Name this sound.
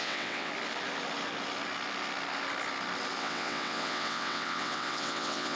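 aircraft engine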